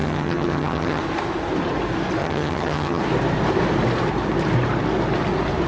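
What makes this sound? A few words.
ship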